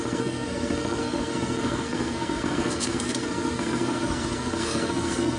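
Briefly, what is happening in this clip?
Wood lathe running with nothing touching the workpiece: a steady motor hum with a few faint ticks.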